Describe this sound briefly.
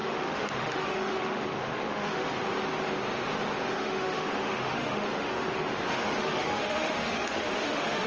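Train of 205 series commuter cars hauled by an EF81 electric locomotive rolling slowly past.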